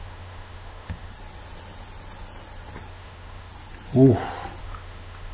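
Steady low hum and hiss of the recording's background with a faint high-pitched whine; a person says "Ooh" about four seconds in.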